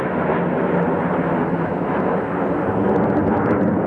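Two F-15 Eagle fighter jets passing overhead in formation, their twin turbofan engines making a loud, steady jet noise.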